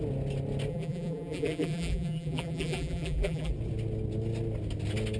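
Subaru rally car's engine running hard, heard from inside the cabin, its note falling and rising a few times. Gravel crackles and rattles against the car throughout.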